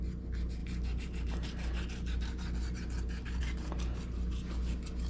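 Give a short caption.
Fillet knife cutting a tautog fillet, skin on, away from the rib cage, the blade rasping over the bones in rapid scratchy strokes.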